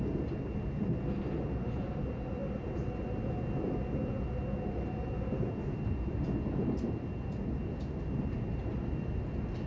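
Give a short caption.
Train running along the line, heard from inside the passenger car: a steady rumble of wheels on rail with scattered sharp clicks and a faint steady high tone.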